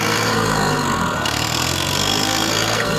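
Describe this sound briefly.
A farm tractor's diesel engine running loudly, its pitch rising and falling as it revs up and down. The engine is under load while the tractor is mired nose-deep in a muddy pond.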